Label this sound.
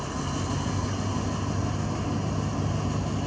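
diesel locomotive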